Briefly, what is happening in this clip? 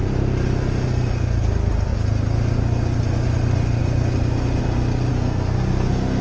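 An ATV engine running while the quad is ridden along a dirt trail.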